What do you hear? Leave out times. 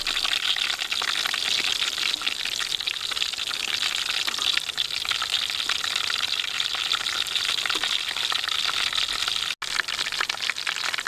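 Shrimp fritters in batter deep-frying in hot oil.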